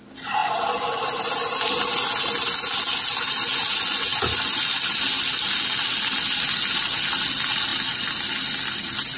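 Appam batter sizzling in hot groundnut oil as a ladleful goes into a steel pan: the hiss starts suddenly, swells over a second or two and then holds steady, easing slightly near the end. One short tap about four and a half seconds in.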